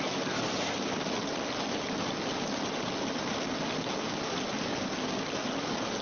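Decorative water fountain's jets spraying and splashing down, a steady rush of water that cuts off abruptly at the very end as the jets shut off.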